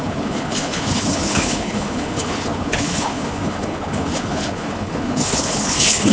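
Marker pen drawing lines on pattern paper along a plastic ruler, a faint scratching hiss in short strokes with small ticks as the ruler is shifted across the paper. A louder low knock comes just before the end.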